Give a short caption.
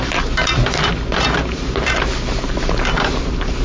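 Boiled crab shells clacking against each other and the aluminum pan as they are stirred with a wooden spatula in simmering coconut milk.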